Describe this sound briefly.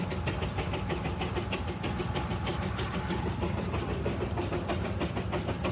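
Frick steam traction engine running steadily under load, belted to a Baker fan, with a fast, even beat.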